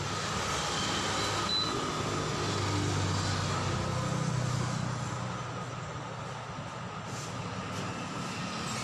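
Tyre-changing machine running, its motor giving a steady hum while the turntable turns the steel rim and the tyre bead is worked onto it; the hum swells a little partway through.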